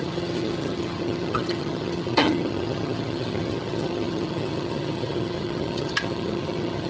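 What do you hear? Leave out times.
Ghee being poured from a spoon onto a preheated non-stick pan, with a few light spoon clicks against the pan, over a steady low hum.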